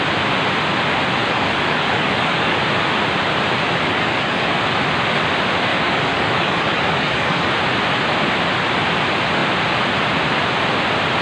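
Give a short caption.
Fast-flowing river water rushing, a loud, steady, unbroken rush.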